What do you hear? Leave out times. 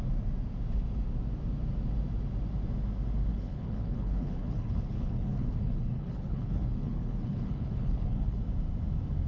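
Toyota Prius hybrid driving on city streets, heard from inside the cabin: a steady low road and tyre rumble.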